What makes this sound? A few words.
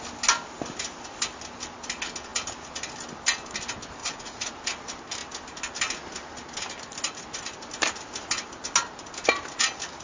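ratchet strap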